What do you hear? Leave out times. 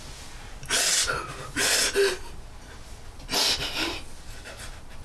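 A young woman sobbing.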